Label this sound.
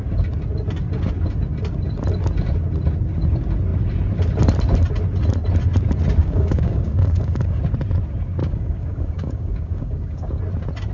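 car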